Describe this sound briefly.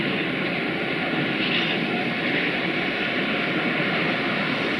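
Freight train's wagons rolling away on the track: a steady rumble and rush of wheels on rail.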